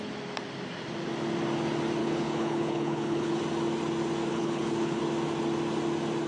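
Engine of a work vehicle idling with a steady hum that grows louder about half a second in, with a single sharp click just before.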